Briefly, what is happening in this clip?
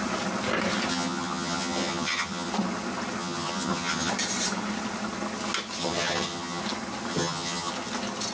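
Onions and garlic frying in olive oil in a large aluminium stockpot as cut tomatoes are tipped in.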